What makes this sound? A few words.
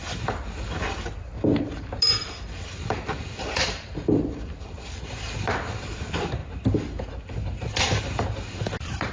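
kitchen utensils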